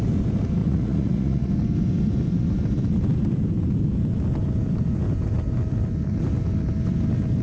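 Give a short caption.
Sport motorcycle engine heard from on board at speed under a heavy rush of wind, its pitch climbing as it accelerates.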